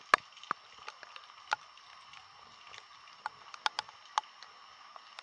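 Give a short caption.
Footsteps wading through shallow floodwater, sloshing, over a steady high hiss with scattered sharp taps throughout.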